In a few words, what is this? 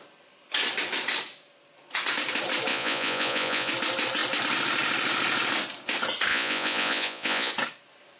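sewing machine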